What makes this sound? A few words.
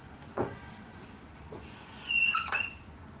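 whiteboard marker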